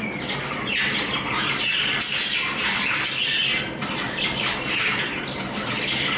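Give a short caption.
Several young budgerigars chattering without a break, a busy mix of quick warbling chirps and sharp clicks.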